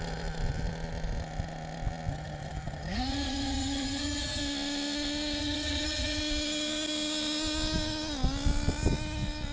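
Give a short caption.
Small nitro engine (Alpha Dragon) in an RC buggy, still being run in, idling steadily.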